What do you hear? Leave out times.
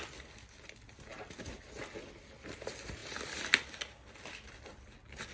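Someone handling things at close range: rustling and crinkling broken by scattered knocks and bumps.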